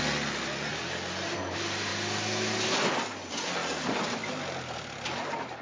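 FG15 forklift's engine running while the forklift is driven, its pitch rising and falling gently, with a brief clatter about two and a half seconds in.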